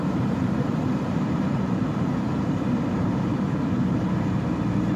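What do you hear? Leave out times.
JCB 3DX backhoe loader's diesel engine running steadily under load while the backhoe arm digs and lifts soil.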